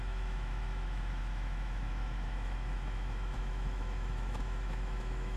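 E-Z Crusher car crusher running steadily, its engine and hydraulic pump driving the lid down on two stacked cars. A few faint cracks come through as the cars crumple.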